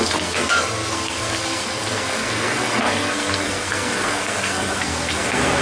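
Mathri deep-frying in oil in a kadhai, giving a steady sizzle. Over it come a few sharp clinks of a wire-mesh skimmer against the pan as the pieces are scooped out, several in the first second and one about three seconds in.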